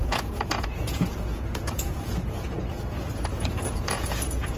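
Light, irregular plastic clicks and taps as gloved hands handle and work loose the air intake duct on the engine, over a steady low rumble.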